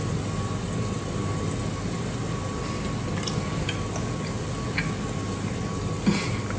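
Steady low machine rumble with a thin constant hum, and faint clicks of chewing on a bite of battered, deep-fried chocolate egg.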